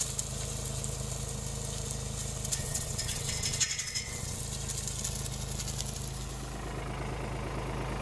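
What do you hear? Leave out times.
A New Holland compact orchard tractor's diesel engine runs steadily while its towed branch sweeper's rotary brush spins, sweeping pruned twigs and soil.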